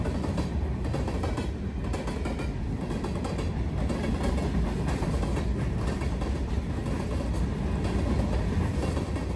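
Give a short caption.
BNSF freight train rolling past, a steady rumble of freight cars with the wheels clicking over rail joints.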